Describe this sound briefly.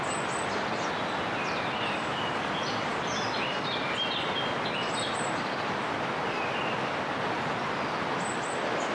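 Woodland birds chirping and calling: many short, scattered notes from several small birds.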